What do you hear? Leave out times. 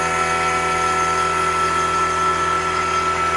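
Fieldpiece VP85 two-stage vacuum pump running steadily with a constant hum, evacuating an HVAC evaporator coil in the early pull-down, the micron reading falling fast.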